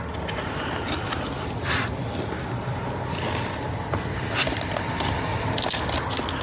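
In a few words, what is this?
card pack wrapper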